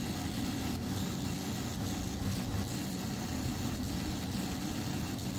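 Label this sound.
power tools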